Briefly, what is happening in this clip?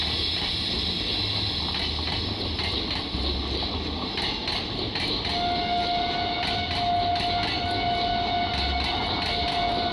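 Indian Railways passenger coaches rolling past, their wheels clattering over the rail joints in a run of irregular sharp knocks over a steady rumble.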